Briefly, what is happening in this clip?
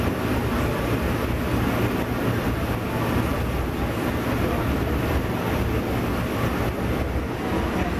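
Steady rumble of a passenger train running along the track, heard from inside one of its coaches.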